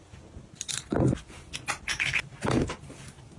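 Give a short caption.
Close-up handling of beauty products and packaging: scattered taps and clicks as items are set down and picked up, with two longer stretches of crinkling and rustling as a kraft cardboard box is opened and a hand cream is unwrapped from its paper box.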